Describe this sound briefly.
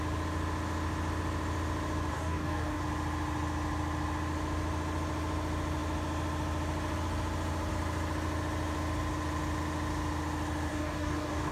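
A ferry's engine running steadily: a loud, unbroken low hum with several steady tones above it.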